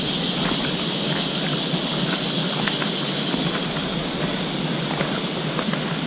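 Footsteps of a hiker walking on a forest trail, soft scattered steps and crunches over a steady, high-pitched background hiss.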